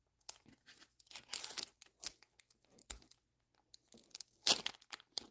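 Foil Pokémon booster pack wrapper being torn open by hand, crinkling and crackling in uneven bursts, loudest about one and a half seconds in and again near the end.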